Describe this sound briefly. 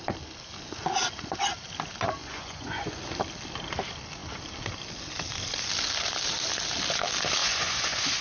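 A few sharp knife taps on a cutting board as a shallot is rough-chopped.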